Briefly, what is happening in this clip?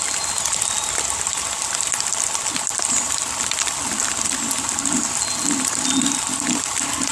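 Scattered raindrops ticking on dry leaves and brush, irregular sharp little clicks over a light hiss.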